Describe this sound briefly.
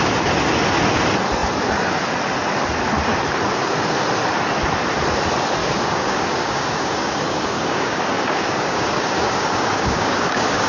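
Loud, steady rush of whitewater pouring down a rock-slab slide. The sound shifts abruptly in tone and loudness a few times.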